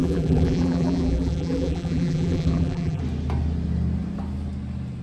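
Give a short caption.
A few light clicks and scrapes of metal spatulas on the griddle.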